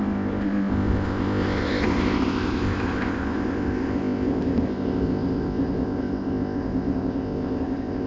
Sound effects > Vehicles
25tram passingintown
There is a tram passing by in the city center of Tampere. There is a car passing by as well, and especially in the beginning some walking steps of a human can be heard in the audio clip as well. Recorded on a samsung phone.